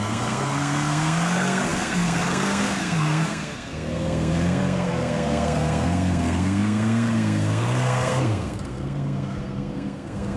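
Toyota RAV4 engine revving hard, its pitch rising and falling again and again as the car works through mud, then dropping off to a lower steady note about eight and a half seconds in.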